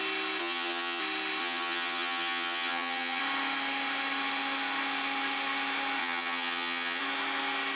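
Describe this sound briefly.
Rotary-tool spindle of a desktop CNC router running at high speed, milling a Lego brick's ABS plastic with a steady high whine. Under it.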